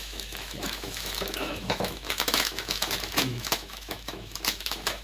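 Bubble wrap crinkling and crackling as it is handled and the brown packing tape around it is cut with scissors. The crackles come thickest from about one and a half seconds in.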